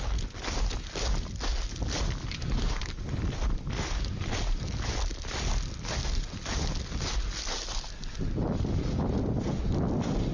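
Footsteps through frost-covered grass at a steady walking pace, about two steps a second. In the last few seconds wind buffets the microphone with a low rumble.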